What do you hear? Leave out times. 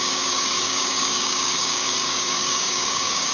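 Steady hiss with a faint even hum from a diode laser cutter's air assist and fan while the laser cuts a jigsaw pattern through a turning oak cylinder on rotary rollers.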